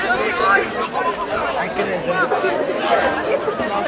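Several voices talking and calling out at once, overlapping so that no words are clear: rugby players and sideline spectators.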